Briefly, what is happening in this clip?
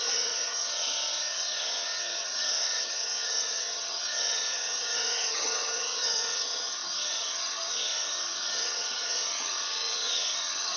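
Corded electric dog clippers running with a steady buzz as they cut through the dog's facial fur.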